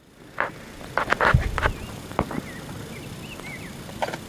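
A handful of sharp clicks and knocks from close handling, the loudest a single crack about two and a half seconds in, with small birds chirping in the background.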